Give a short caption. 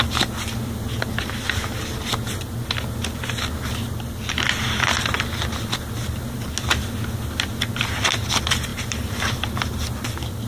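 Paper pages and cards of a handmade junk journal being turned by hand: light rustles and flicks of stiff paper.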